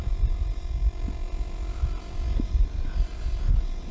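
Strong wind buffeting the microphone: an irregular, gusting low rumble.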